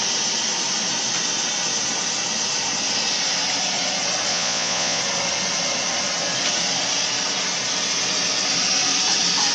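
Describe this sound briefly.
LPG wok burner running at full flame under a covered wok: a steady hiss that holds at one level throughout.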